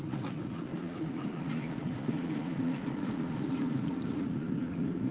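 Air conditioning equipment running steadily: a constant low hum with a rushing, airy noise over it.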